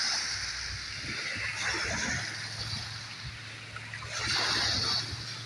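Small waves lapping and washing up a gravel beach, the water hissing over the pebbles in swells, the loudest wash coming about four and a half seconds in.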